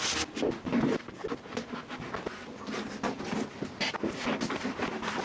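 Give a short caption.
A fast, jumbled run of workshop handling noises: scraping, rustling and short knocks from hands working on a car body and its parts, sped up with the time-lapse picture.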